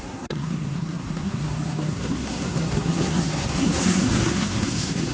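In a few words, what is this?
engine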